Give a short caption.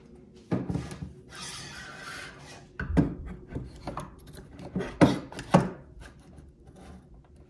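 Objects being handled and moved about: irregular rubbing and scraping with several sharp knocks.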